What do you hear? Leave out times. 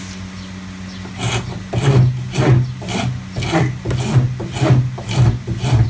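Hand filing wood.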